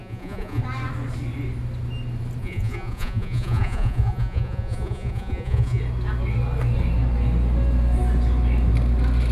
Walking on the road, Traffic Sound, Convenience Store